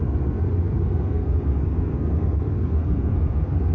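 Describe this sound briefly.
Steady in-flight cabin noise of a CRJ-900 regional jet on its approach: a constant low rumble of airflow and the two rear-mounted turbofan engines, heard from inside the cabin.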